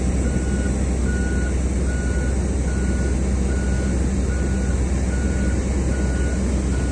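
Komatsu PC2000 mining excavator's engine running with a steady low rumble, while an evenly repeating warning beeper sounds a little more than once a second: the alarm that goes with the powered access ladder being raised.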